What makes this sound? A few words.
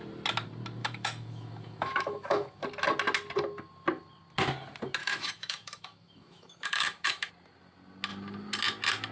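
impact wrench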